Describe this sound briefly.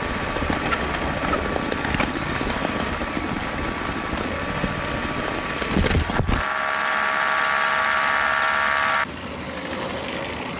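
Motorised Lego trains running on plastic Lego track, their small electric motors whirring and the wheels clattering over the track.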